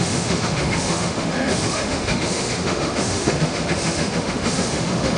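Queensland Railways A10 class No. 6 steam locomotive heard from its own footplate, moving slowly: a steady beat of hissing exhaust chuffs, about three every two seconds, over the rumble of the engine running.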